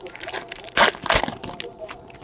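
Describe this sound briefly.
Trading cards being handled by hand: card stock sliding and rubbing.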